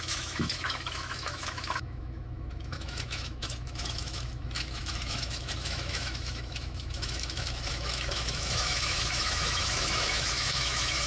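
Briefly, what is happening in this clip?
Hot oil sizzling in a skillet, first around frying chicken wingettes.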